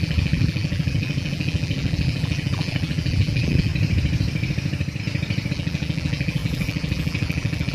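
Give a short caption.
A small engine running steadily at one speed: a rapid, even, low chugging with no change in pace.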